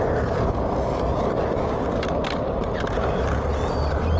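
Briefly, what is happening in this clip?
Skateboard wheels rolling across a concrete bowl, with sharp clacks now and then as the board and trucks hit the concrete.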